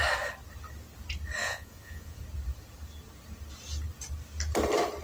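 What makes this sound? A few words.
breathing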